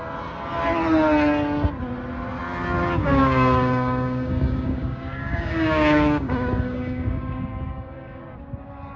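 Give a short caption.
Race cars passing at speed one after another, about seven loud pass-bys. Each engine note rises as the car approaches and drops in pitch as it goes past.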